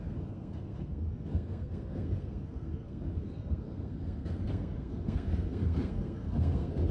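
R46 subway train running across the steel Manhattan Bridge, heard from inside the car: a steady rumble of wheels on rail, with clacks over rail joints, a few louder ones in the second half.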